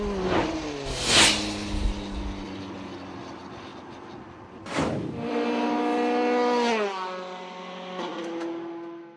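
Formula 3 race car engine at speed, its pitch falling in several steps, with two sharp whooshes of a car passing close about one and a half and four and a half seconds in. The sound cuts off just before the end.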